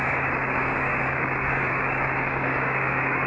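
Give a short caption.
Aircraft radio static.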